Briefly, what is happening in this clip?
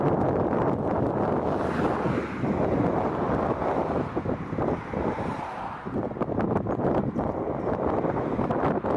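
Wind buffeting the microphone.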